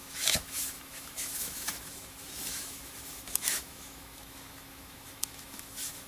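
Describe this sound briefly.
A small dog digging and nosing inside a cardboard box: scattered scrapes and rustles of cardboard.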